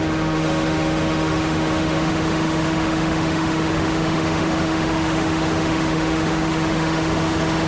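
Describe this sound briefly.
Aircraft engine droning steadily at constant pitch, heard from inside the cabin in cruising flight.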